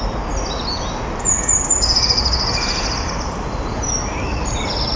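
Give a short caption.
Outdoor birdsong.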